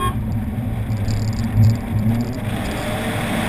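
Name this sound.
car engine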